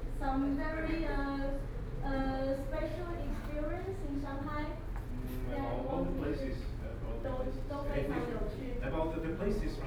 tamtamART.Taipei, Taipei City - openning
Exhibition Opening, Artists are introducing his own creations, Sony PCM D50 + Soundman OKM II